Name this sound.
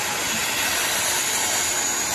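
handheld vacuum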